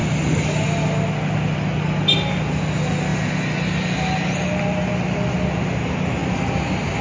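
Steady low hum of vehicle engines and traffic, with one brief sharp sound about two seconds in.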